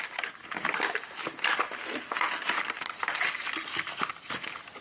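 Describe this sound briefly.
A toy blister pack being torn open by hand: the card backing tearing and peeling away from the plastic tray, the plastic crinkling and crackling unevenly.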